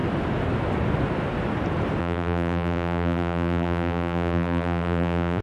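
Steady rushing wash of ocean surf on a beach, which cuts off abruptly into silence near the end.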